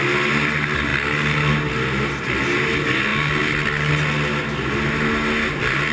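Kawasaki Prairie 650 ATV's V-twin engine running under throttle, its pitch rising and dipping with the throttle, over a steady hiss of wind and tyres on dirt.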